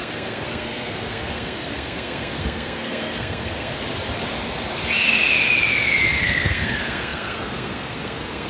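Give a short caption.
Steady station background noise.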